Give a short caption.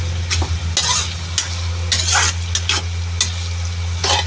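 A utensil stirring and scraping paneer bhurji in a pan.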